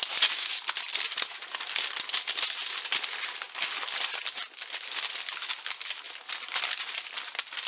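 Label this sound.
gift bag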